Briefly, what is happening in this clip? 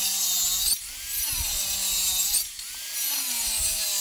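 Maktec handheld circular saw cutting into wood in repeated short passes, about five in all. The motor's pitch sags each time the blade bites and climbs again between cuts.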